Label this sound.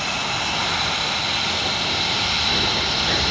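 jet engine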